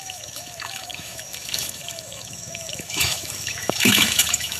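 Hands groping and squelching in shallow water and wet mud while feeling for catfish. There are two short wet splashes, about three and four seconds in, and the second is louder.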